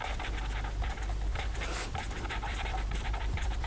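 Pen writing on paper: faint, quick scratching strokes as a word is written, over a low steady hum.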